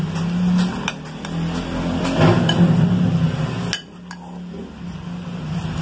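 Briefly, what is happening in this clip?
A metal spoon stirring and folding a creamy fruit-and-carrot salad in a glass bowl, with sharp clinks of the spoon against the glass.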